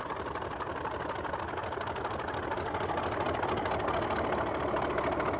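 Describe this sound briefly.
English Electric Class 40 diesel locomotive working under power, its 16-cylinder engine running with the high turbocharger whistle the class is known for.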